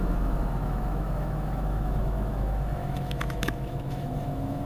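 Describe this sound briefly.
Mercedes-Benz Citaro G C2 articulated bus idling while stationary: a steady low engine hum.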